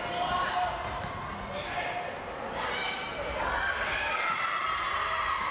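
Indoor volleyball rally: the ball is hit several times, sharp smacks that ring in a large hall, under continual shouting and calling from players and onlookers.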